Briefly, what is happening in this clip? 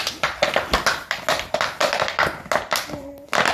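A dog chewing on a bottle: irregular runs of crackling clicks and taps, broken by brief pauses.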